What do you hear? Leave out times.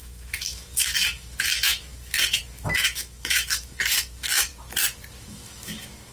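Metal spoon scraping the seeds and stringy pulp out of a halved butternut squash.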